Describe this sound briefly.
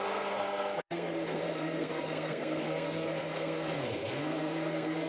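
Electric mixer-grinder (mixie blender) running at high speed, blending mint leaves, yogurt and dried pomegranate seeds for raita: a loud, steady motor hum.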